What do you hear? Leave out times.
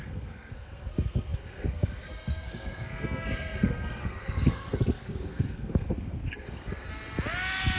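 Electric motor and pusher prop of an RC foam jet whining in two passes over the field on the landing approach, each whine dropping in pitch as it goes by and eases off.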